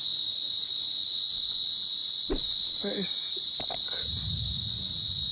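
Night crickets trilling in one continuous, unbroken high note, with a single sharp click about halfway through and a brief low rumble near the end.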